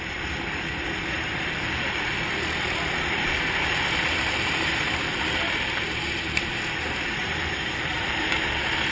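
Steady, muffled drone of go-kart engines running during an endurance race, heard through a helmet-mounted camera, swelling slightly midway, with a sharp click about six seconds in.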